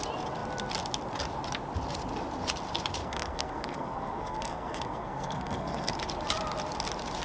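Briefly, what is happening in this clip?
Dried palm leaflets crackling and rustling as they are handled and woven by hand, in scattered sharp ticks and crinkles. Faint bird chirps come through now and then.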